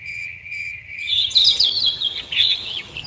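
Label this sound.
birds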